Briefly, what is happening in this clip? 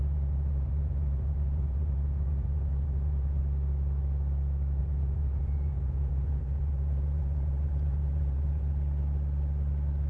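Motorboat engine running steadily at cruising speed, a loud, unbroken low drone.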